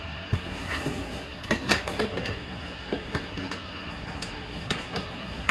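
Cardboard mini-helmet box and cloth drawstring bag being handled on a desk: a scattering of light, irregular taps and clicks, the loudest about one and a half seconds in.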